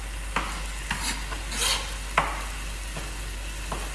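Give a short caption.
Chef's knife dicing raw chicken breast on a plastic chopping board.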